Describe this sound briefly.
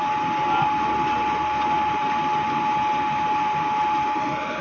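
Tube well's electric pump motor running steadily, a constant high whine over a rushing noise of water flowing in the irrigation channel.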